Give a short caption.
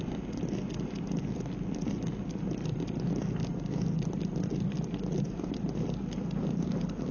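N-scale model freight train of open wagons rolling past close to the track-level camera: a steady low rumble of wheels on rail with light rapid clicking.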